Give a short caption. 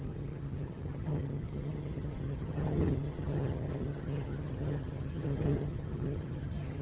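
Washington Metro Silver Line train running between stations, heard from inside the car.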